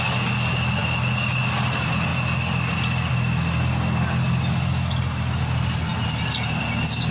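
M60 Patton tank driving by, its air-cooled V12 diesel running steadily with a steady high whine above it. Light squeaks and clinks from the tracks come near the end.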